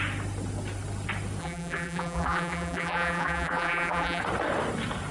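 Two sharp clicks of snooker balls right at the start as a shot is played at the black, then a scatter of lighter clicks and taps that grows denser in the middle.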